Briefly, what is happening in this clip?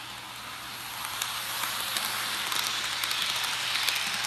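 HO-scale model freight cars rolling past on plastic-roadbed sectional track.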